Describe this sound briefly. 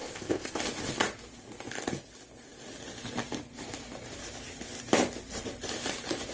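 Plastic bubble wrap crinkling and rustling as it is unwrapped by hand.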